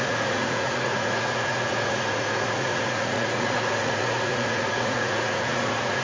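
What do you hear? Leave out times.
Steady machine hum with a constant pitched drone and hiss, from the running still and its equipment, broken by a few faint ticks.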